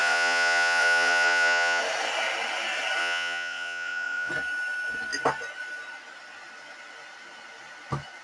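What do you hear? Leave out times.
Handheld electric heat gun blowing hot air, a steady rush with a steady high whine from its fan motor.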